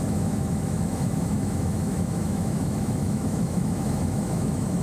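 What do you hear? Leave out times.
Helicopter cabin noise in flight: a steady, loud drone of engine and rotor with a thin high whine.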